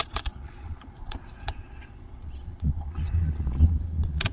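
A few sharp clicks and knocks, then a low rumbling from about three seconds in.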